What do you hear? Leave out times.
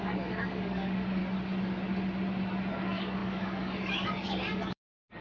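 Bus running along a city street, heard from inside the cabin: a steady engine and road drone with a constant low hum.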